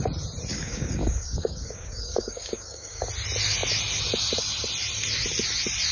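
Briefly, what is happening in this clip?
Aerosol spray-paint can spraying: two short bursts.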